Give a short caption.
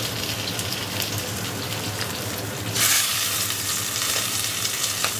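Marinated chicken leg pieces sizzling in hot oil in a kadai.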